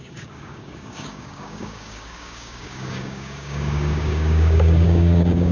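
A motor vehicle engine running at a steady low pitch, growing much louder from about halfway through and then stopping abruptly at the end. Before it, a few light knife chops into a palmyra fruit.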